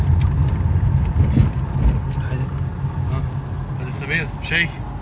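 Steady low rumble of a moving vehicle heard from inside its cabin, with a few faint spoken words about four seconds in.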